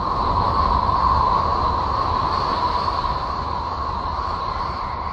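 Eerie steady space drone presented as the sound of the planet Uranus: a rushing hiss with a steady whistling tone and a deep rumble beneath. It is the kind of track made by turning spacecraft radio data into sound.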